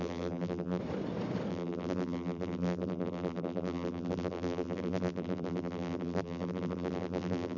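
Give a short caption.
Cockpit noise of a light aircraft's engine and propeller running while it rolls and taxis on a grass strip, with a steady hum and a rough rumble and rattle from the wheels over the grass.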